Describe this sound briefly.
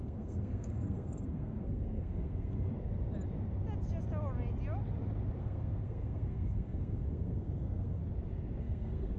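Wind buffeting the microphone of an action camera carried on a tandem paraglider in flight: a loud, steady low rumble.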